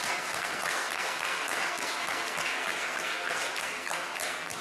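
Audience applauding, a dense patter of many hands clapping that eases off near the end.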